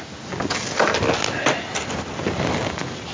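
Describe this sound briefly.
A cardboard box being opened by hand: scattered scrapes, rubs and small knocks of cardboard.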